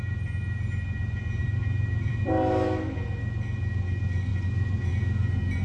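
Union Pacific diesel freight locomotives rumbling heavily as they approach the grade crossing, with one short horn blast about two and a half seconds in. Steady high ringing from the crossing signal bells sounds over the rumble.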